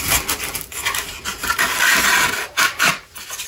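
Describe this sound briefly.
3D-printed plastic model parts rubbing and scraping against each other as a cabin interior is pushed and worked into a model hull by hand, with a few small clicks and knocks.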